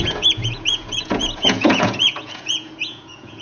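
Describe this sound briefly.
Newly hatched Cobb 500 broiler chicks peeping.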